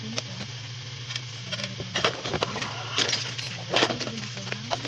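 Small hard items and plastic packaging being handled and set down, giving a run of clinks, rattles and sharp clicks that is busiest from about two seconds in until near the end.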